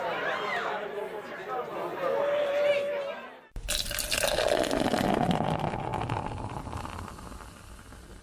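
Beer poured into a glass: a sudden splash of pouring liquid about three and a half seconds in, its pitch sliding down, then settling into crackling fizz that slowly fades. Before it, a voice over the opening title.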